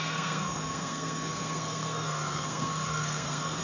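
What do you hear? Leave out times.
Small battery-powered DC motor spinning up a gyroscope rotor: a steady whine with a low hum under it, its pitch wavering slightly.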